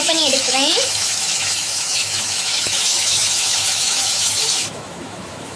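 Pieces of dough deep-frying in hot oil in an aluminium kadai, the oil sizzling steadily. The sizzle cuts off suddenly about five seconds in, leaving a quieter background.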